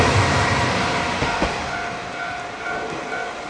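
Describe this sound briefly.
KiHa 40 diesel railcar passing.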